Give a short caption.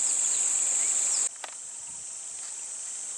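Steady high-pitched insect drone.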